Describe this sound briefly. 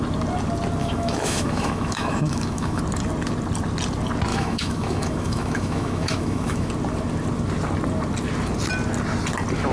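Two people eating rice and roast chicken: chewing and biting, with scattered sharp clicks and taps of a spoon and fork against the plates, over a steady low hum.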